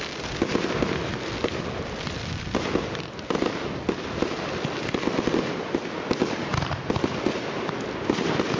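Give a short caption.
Professional aerial fireworks bursting in a dense, unbroken barrage of bangs and crackling.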